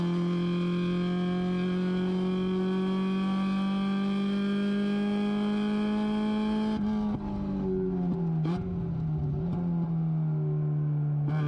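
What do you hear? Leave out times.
Mazda race car's engine heard from inside the car at racing speed, pulling hard with its pitch climbing steadily.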